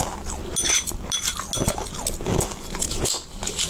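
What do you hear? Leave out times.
A person crunching and chewing mouthfuls of crushed ice, close up: a dense, irregular run of sharp cracks and crackles as the ice breaks between the teeth.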